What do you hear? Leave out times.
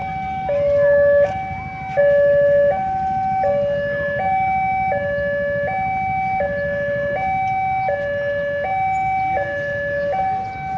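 Railway level-crossing warning alarm sounding from the signal post's horn loudspeaker.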